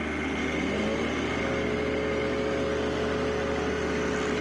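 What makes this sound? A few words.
tractor engine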